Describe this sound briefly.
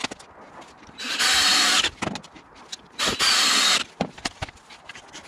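Knocks and clicks of timber being handled and clamped into a frame.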